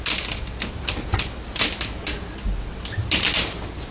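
Irregular sharp clicks and taps from hands pressing strips of modelling clay onto a clay mound on a board, with a quick cluster of louder clicks about three seconds in.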